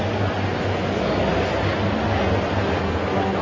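Steady background noise of a large hall, an even hiss with a faint low hum and no distinct events.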